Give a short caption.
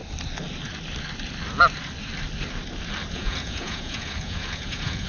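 Baitcasting reel cranked steadily on a retrieve.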